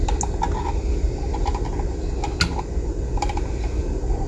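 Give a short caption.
Irregular light clicks and taps of a metal can and a table knife against a metal pot as a can of thick condensed milk is tipped and emptied, over a steady low hum.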